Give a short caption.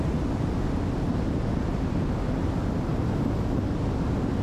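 Steady drone of a Diamond DA62's twin turbo-diesel engines and airflow, heard inside the cabin in cruise flight.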